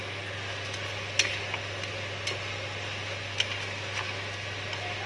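Pork ribs simmering in sauce in a frying pan, sizzling with about five sharp, scattered pops over a steady low hum.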